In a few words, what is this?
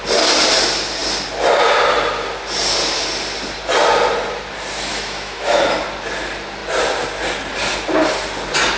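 breathing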